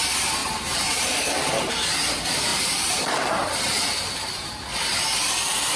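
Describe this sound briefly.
The brushed motor and gearbox of a WPL D12 1:10 RC Suzuki Carry pickup whir as it drives across a laminate floor, swelling and dropping with the throttle.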